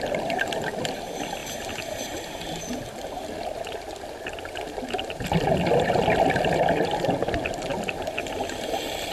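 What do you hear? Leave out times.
Scuba diver breathing through a regulator underwater.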